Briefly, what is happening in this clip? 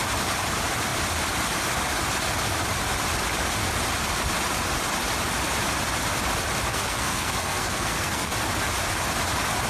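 Steady, even rushing of water, with no distinct events.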